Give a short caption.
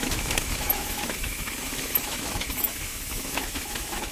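Mountain bike riding fast down a rough, rocky trail, heard from an action camera on the bike or rider: wind rushing over the microphone, with tyres crunching over loose stones and the bike rattling in many small clicks.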